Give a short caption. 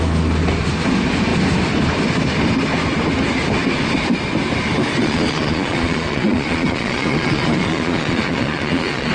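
Steam whistle of Victorian Railways J-class 2-8-0 locomotive J549 sounding two long blasts.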